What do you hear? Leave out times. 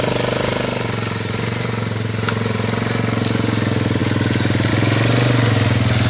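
Yamaha Moto-4 ATV engine running at low speed as it tows a loaded log trailer, growing louder as it comes close.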